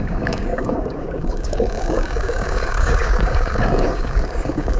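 Underwater sound from a camera in the sea: a steady low water rumble with scattered sharp clicks, with bottlenose dolphins swimming close by.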